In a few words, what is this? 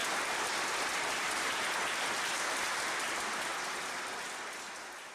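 applause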